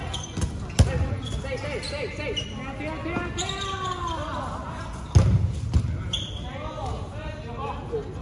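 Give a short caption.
Dodgeballs smacking off players and the floor of an indoor gym, about five loud hits spread through, with players shouting and calling out between them.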